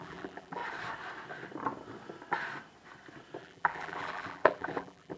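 Cubed potatoes coated in sauce being tossed and stirred in a large mixing bowl with a slotted spatula and by hand, a wet scraping and rustling. A couple of sharp clicks come near the end.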